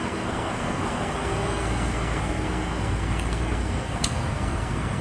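A low motor-vehicle engine rumble, growing louder from about one and a half seconds in, with a few faint sharp clicks.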